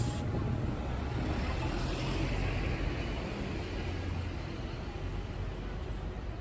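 London double-decker buses running past close by in street traffic: a steady engine rumble with road and tyre noise, easing slightly toward the end. A short hiss right at the start.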